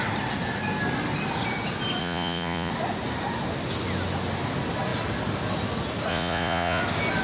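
Steady outdoor background noise with many short bird chirps and calls scattered throughout.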